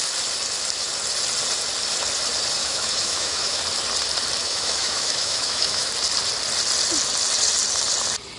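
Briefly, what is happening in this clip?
Dung beetles sizzling in hot oil in a steel wok while a spatula stirs them.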